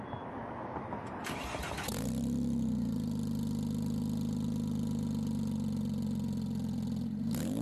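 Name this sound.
car engine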